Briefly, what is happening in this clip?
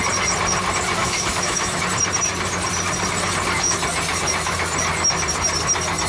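Bulldozer's diesel engine running steadily under load.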